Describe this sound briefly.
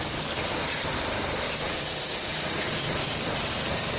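Benchtop belt sander running steadily, its abrasive belt sanding the edge of a small wooden piece pressed against it: an even sanding hiss over a low motor hum.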